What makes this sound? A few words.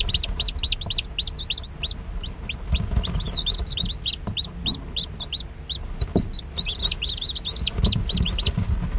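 chick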